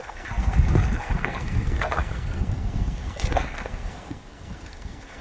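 Wind rumbling on the camera microphone, with short splashes from a hooked shad thrashing at the surface as it is reeled toward the bank.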